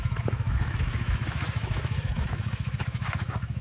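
Low, rapidly fluttering rumble of wind buffeting the microphone during a bicycle ride on a dirt track, with a few faint clicks.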